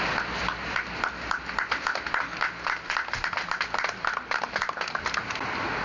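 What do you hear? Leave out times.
Scattered applause from a small outdoor crowd.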